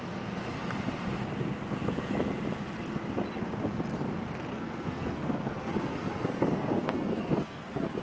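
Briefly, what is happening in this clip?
A steady stream of cars passing one after another on a highway.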